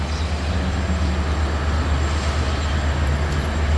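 Diesel engine of a Romanian class 60 (LDE 2100) diesel-electric locomotive running during shunting, a steady low rumble.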